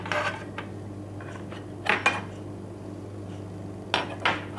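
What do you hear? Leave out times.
A china plate and metal cutlery being set down on a table with sharp clinks and knocks.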